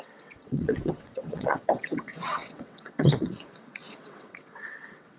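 Scattered knocks and clicks of gear and movement in a small aluminium fishing boat, with a short hiss about two and a half seconds in and another near four seconds.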